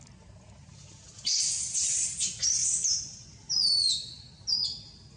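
A bird calling loudly: a noisy, high-pitched burst of notes lasting over a second, then two separate sharp whistles that fall in pitch.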